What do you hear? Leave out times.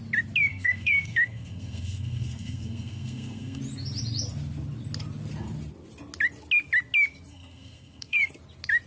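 Prenjak coki singing.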